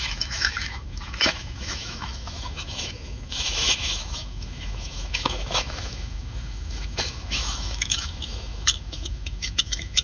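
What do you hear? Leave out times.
Small handling sounds of a camping gas stove and its Campingaz canister: scattered sharp clicks and metal clinks, a few of them louder, with soft rustling in between.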